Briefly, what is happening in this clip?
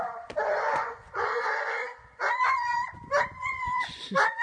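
Animal calls.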